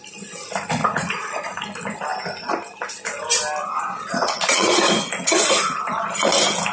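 Metal kitchen pots and utensils clinking and clattering: scattered light clinks, with the sharpest strikes about four and a half seconds in and again just before six and a half seconds in.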